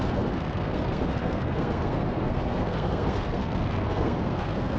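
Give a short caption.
Heavy wind buffeting on a car-mounted camera at highway speed, over the steady drone of the car's engine and tyres.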